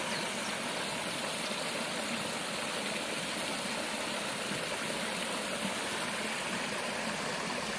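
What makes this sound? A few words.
stream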